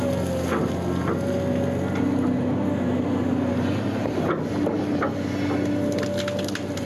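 Cat 336D excavator's diesel engine running steadily under load, its pitch shifting slightly as the hydraulics are worked, while the bucket crushes brush and branches with scattered sharp cracks and snaps of breaking wood, the most of them about four and a half seconds in and again near the end.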